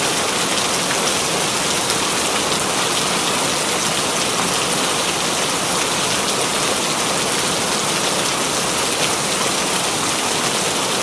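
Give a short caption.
Heavy rain falling steadily on a wet surface: an even hiss flecked with scattered small drop splashes.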